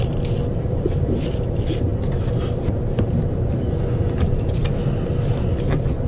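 Trading cards being handled and flipped through: an irregular string of soft clicks and brief scrapes of card stock, over a steady low hum.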